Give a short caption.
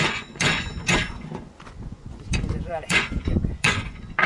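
Hammer blows on a steel rod about 8 mm thick clamped in a bench vise, bending it.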